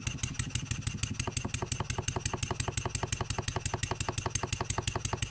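Stuart 7A model steam engine running on compressed air with a quick, even exhaust beat and a knock on each turn. The knock sharpens from about one and a half seconds in, while hand pressure on the output shaft loads it. The owner traces the knock to the main bearings.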